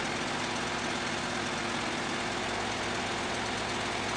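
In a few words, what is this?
cutting torch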